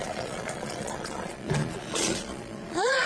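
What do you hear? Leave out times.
Inspure countertop water dispenser pouring a stream of water into a plastic cup, a steady splashing fill.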